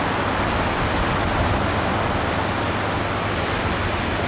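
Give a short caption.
Ocean surf breaking and washing in a steady roar of noise.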